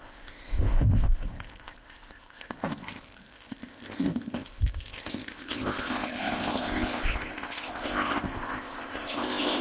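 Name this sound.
hose water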